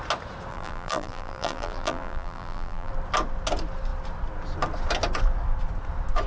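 Irregular sharp knocks and clicks, about ten over the seconds, as a fiberglass tail cone is worked loose from a kit car's body.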